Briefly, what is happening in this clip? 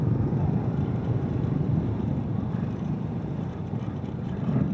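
Yamaha SZ motorcycle's single-cylinder engine running at low road speed, mixed with road and wind noise. The sound swells louder a few times as the throttle is opened.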